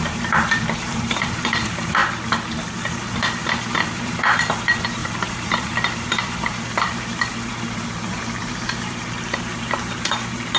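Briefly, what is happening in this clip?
Wooden spatula scraping and tapping against a white tub as tomato sauce is scraped out into a pot of simmering beef stew: scattered irregular clicks and taps over a low steady hum.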